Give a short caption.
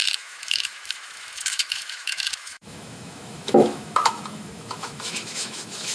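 Scattered light clicks, rustles and small rattles of hands handling a telephone cord and its metal spade-lug terminals while wiring it into an opened rotary-dial phone.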